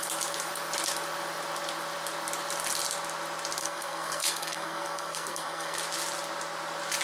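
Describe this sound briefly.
Light, scattered clicks and taps of a knife and fingers working raw chorizo out of its casing on a wooden cutting board.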